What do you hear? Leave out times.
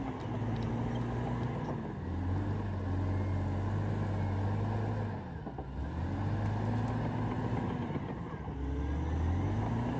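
Caterpillar D7R crawler dozer's diesel engine working under load as the blade pushes brush and earth.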